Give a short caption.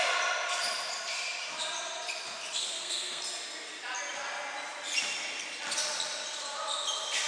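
A basketball bouncing on a hardwood court, with sharp impacts of dribbles and passes and players' indistinct calls and shouts, echoing in a large gym.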